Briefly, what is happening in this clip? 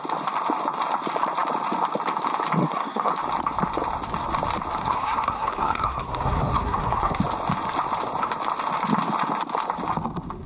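Underwater: small rocks rolling and clicking against each other across the sea floor as the current and tide move them, a steady crackle of many small ticks.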